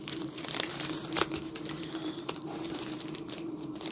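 Plastic packaging crinkling as it is handled, in irregular crackles, over a steady low hum.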